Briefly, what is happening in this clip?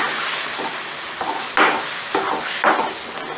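Puréed tomato sizzling in hot oil and masala in a non-stick kadai.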